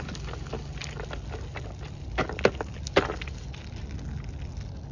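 Soaked split peas tipped from a plastic bucket into a plastic colander, their soaking water draining through and splashing onto the ground. Small clicks throughout, with a few sharper knocks around the middle.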